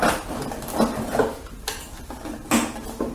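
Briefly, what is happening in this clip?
Scattered clinks and knocks of tools and small hardware as a Harley-Davidson Tour-Pak luggage box is taken apart.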